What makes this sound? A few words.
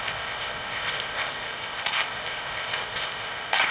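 softball glove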